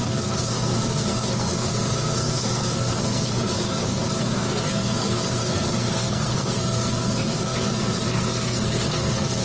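Kitchen sink faucet running steadily as hands are washed under it. The water shuts off near the end.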